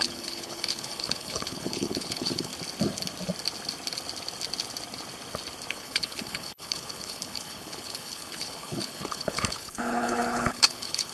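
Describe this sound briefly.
Underwater ambience picked up by a camera.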